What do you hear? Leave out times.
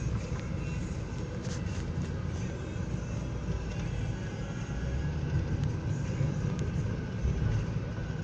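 Steady low rumble of a car being driven, heard from inside the cabin: engine and tyre road noise.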